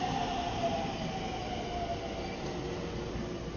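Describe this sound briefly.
E231-series electric train braking into a station, its traction-motor whine falling in pitch as it slows over the rumble of the wheels on the rails.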